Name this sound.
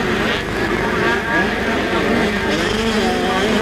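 motocross bike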